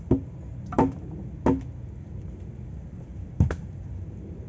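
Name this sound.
wooden poles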